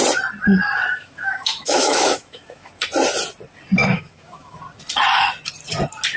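Instant noodles being slurped in from chopsticks: about five separate hissy slurps, each about half a second long, with wet mouth clicks and chewing between them.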